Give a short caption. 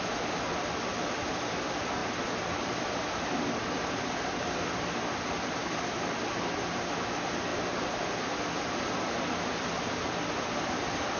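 A steady, even rushing noise with a faint low hum underneath, unchanging throughout.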